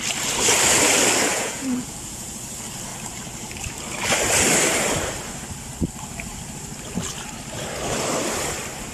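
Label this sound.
water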